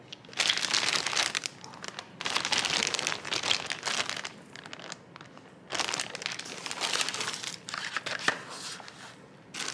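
Clear plastic packaging bag crinkling as it is handled, in several bursts of a second or two with short pauses between.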